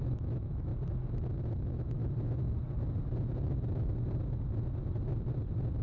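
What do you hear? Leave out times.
Steady, loud low rumble that does not change, with a weaker hiss above it.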